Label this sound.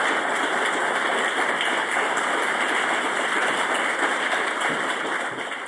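applause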